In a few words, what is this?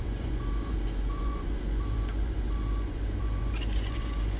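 asphalt paver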